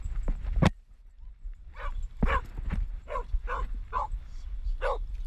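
A dog barking about seven times in quick succession, starting about one and a half seconds in. Before the barks, a steady low rumble and one sharp knock about half a second in, from the camera riding on a moving dog.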